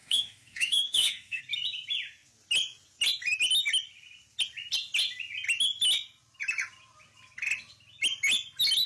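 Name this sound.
bulbul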